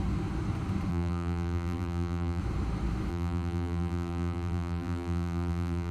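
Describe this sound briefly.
Boeing 777-300 cabin noise while taxiing: the engines running at low taxi power, heard from inside the cabin as a steady low rumble.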